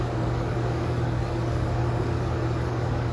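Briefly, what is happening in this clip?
Bathroom exhaust fan running with a steady low hum over an even hiss.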